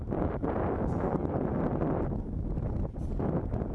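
Wind buffeting the microphone: a loud, irregular rumble that eases slightly near the end.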